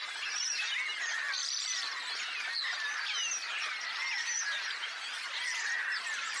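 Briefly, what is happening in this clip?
A large flock of common starlings calling together: a dense, continuous chatter of many overlapping whistles and squeaks.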